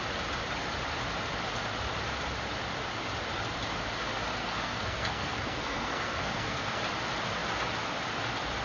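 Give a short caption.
Heavy rain falling in a steady downpour on trees and rooftops, an even hiss that neither builds nor eases.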